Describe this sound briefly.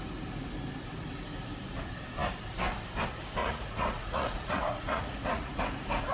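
Steam locomotive approaching from a distance, its exhaust beats heard as a quick, even chuffing. Louder, irregular sharp animal calls come through off and on later.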